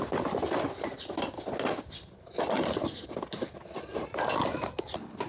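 Handling noise: a cardboard box rustling and scraping as steel-backed drum-brake shoes are lifted out of it, in irregular bursts with a few light knocks.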